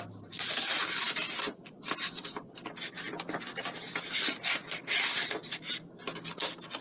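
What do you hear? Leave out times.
Card and plastic craft-kit packaging rustling and rubbing as it is handled, with sliding scrapes and many light taps and clicks.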